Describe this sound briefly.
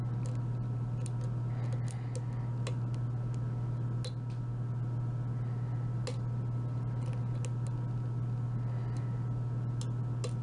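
Scattered small, irregular clicks of a hook pick working the pins of a five-pin Vachette euro cylinder during single-pin picking, over a steady low hum.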